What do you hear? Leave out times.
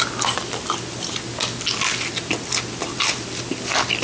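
Close-miked mouth sounds of a person biting into and chewing pizza crust.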